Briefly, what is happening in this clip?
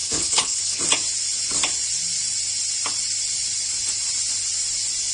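Kitchen knife chopping an onion on a wooden cutting board.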